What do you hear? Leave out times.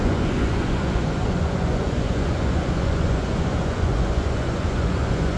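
Steady rushing of Fall Creek's water tumbling over rapids and falls in the gorge below.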